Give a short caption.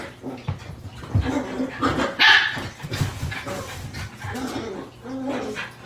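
Small terrier dogs barking in several short, sharp barks.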